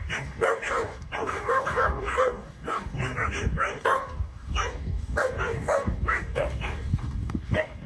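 A dog barking and yipping over and over, in short calls that follow each other in quick succession.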